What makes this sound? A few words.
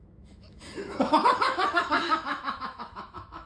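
laughter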